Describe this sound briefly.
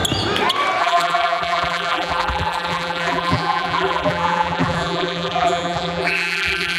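Basketball game in a gym with a live, echoing room sound: players and crowd shouting while the ball bounces on the hardwood.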